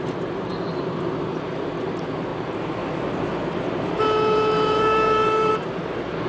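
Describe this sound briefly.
Steady road, tyre and engine noise heard inside a car's cabin at highway speed.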